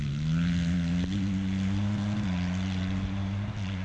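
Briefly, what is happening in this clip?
Dirt bike engine revving.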